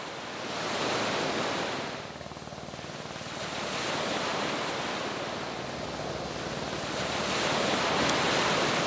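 Sea surf washing onto the shore, swelling and fading three times.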